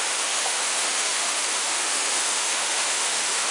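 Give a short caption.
Steady rain falling: an even, unbroken hiss with no thunder.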